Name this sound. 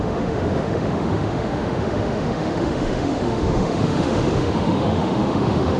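stream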